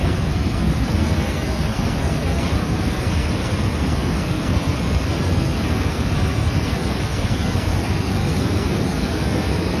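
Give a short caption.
A waterfall rushing steadily: an even, unbroken wash of falling water.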